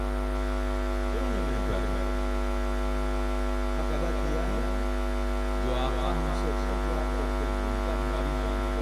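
Steady electrical mains hum, a low buzz with a ladder of overtones above it, with faint voices rising and falling beneath it now and then.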